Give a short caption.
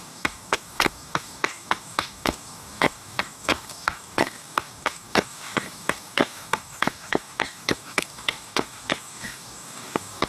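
Small carving hatchet hewing a split wood spoon blank held upright on a chopping block.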